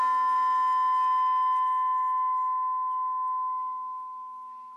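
Uncoated 1/8-inch stainless steel panel ringing after being struck, a clear bell-like tone with many overtones that fades slowly. The highest overtones die away within the first couple of seconds while the main tone rings on. The long ring shows that the bare, undamped plate is doing nothing to damp its own vibration.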